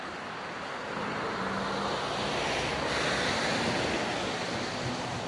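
Mercedes-Benz semi-truck with a curtain-sided trailer driving past close by. Its tyre and engine noise swells to a peak about three to four seconds in, then fades as a car follows behind it.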